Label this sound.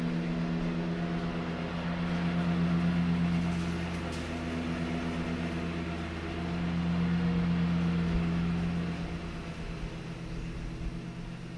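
hum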